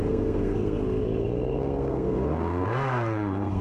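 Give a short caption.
Several superbike engines revving at once, their pitches sliding up and down.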